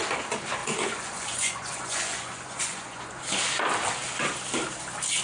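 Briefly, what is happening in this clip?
Soaked rice being scooped out of a steel bowl and poured into a large kazan over the plov base. It comes in irregular rustling, pattering pours, with scrapes and clinks of the scoop against the bowl.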